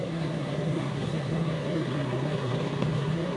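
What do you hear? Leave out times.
Yuchai YC15-7 mini excavator's diesel engine running at a steady speed while it digs, with scattered sharp knocks and clanks from the working bucket and arm.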